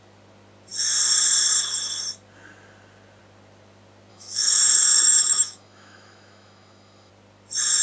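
Breathing through a scuba regulator's demand valve fitted to a Dräger full-face mask: three loud hisses of air, about three and a half seconds apart, each followed by a short, fainter breath sound.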